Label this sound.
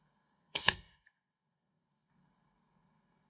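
air rifle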